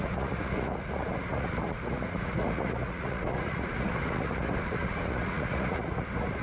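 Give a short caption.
Wind buffeting the microphone over the steady running and road noise of a vehicle driving along.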